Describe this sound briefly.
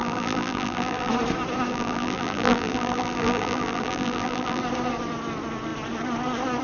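Honey bees buzzing close by.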